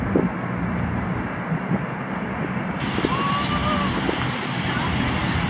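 Outdoor wind noise rushing steadily over the microphone, with faint, distant voices in the background after a cut about three seconds in.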